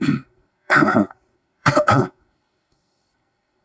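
A man clearing his throat and coughing: three short bursts about a second apart, the last one a quick double.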